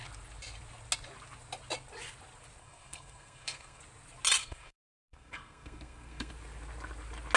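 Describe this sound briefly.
Coconut milk simmering and bubbling in an aluminium pot over fish and greens, with scattered clinks and clatters of metal utensils and the pot lid against the pot.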